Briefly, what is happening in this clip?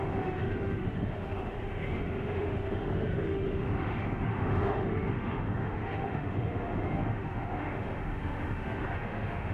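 Aérospatiale Alouette III helicopter flying past: steady rotor noise with the high whine of its Turbomeca Artouste turboshaft engine.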